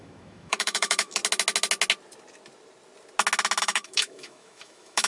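Hammer striking small nails into the thin wooden boards of a kit planter, the footage sped up so the blows come in three rapid runs of about a dozen strikes a second.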